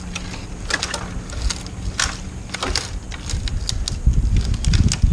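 Scattered light clicks, snaps and rattles of a tree climber's gear and small branches as he shifts position, over an uneven low rumble on the helmet-mounted microphone.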